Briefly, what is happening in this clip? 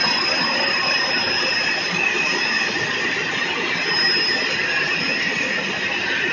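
Pet-treat extrusion line running: extruders, electric motors and a mesh conveyor give a steady mechanical noise with a thin, high, steady whine.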